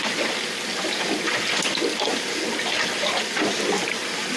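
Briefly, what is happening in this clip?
Sea water lapping and splashing against a small boat's hull, with scattered light clicks and taps.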